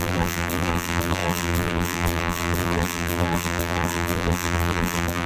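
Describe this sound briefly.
Ruston Hornsby stationary diesel engine running steadily, with a rapid, even mechanical clatter from its moving parts.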